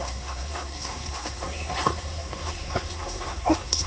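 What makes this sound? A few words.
piglet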